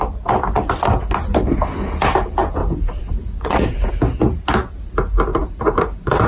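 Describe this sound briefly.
Hand screwdriver tightening screws into the rear panel of a Marantz TT451 turntable: a run of irregular small clicks and taps.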